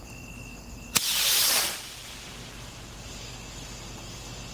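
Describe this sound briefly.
Diwali sky rocket launching.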